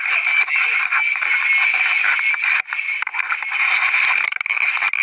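Water rushing and splashing into a ditched airplane's cabin, with a dense clatter of knocks and jostling as people scramble, over a steady high tone. The sound is thin and tinny, with no low end.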